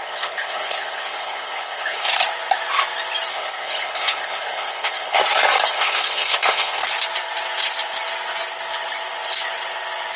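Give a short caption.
Bottles, jars and food packages being handled and taken out of a refrigerator: scattered clicks and knocks of plastic and glass.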